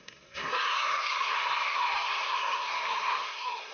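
A single high-pitched scream starting less than a second in, held for about three seconds and slowly falling in pitch.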